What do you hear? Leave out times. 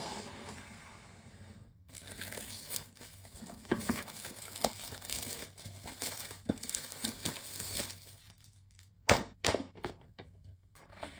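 Toy packaging being torn open and crinkled.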